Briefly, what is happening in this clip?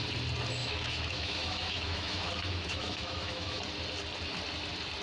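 Thick three-thread sugar syrup bubbling and sizzling in a kadhai while lumps of mawa (khoya) are stirred into it with a spoon, the spoon scraping the pan and knocking it sharply a couple of times.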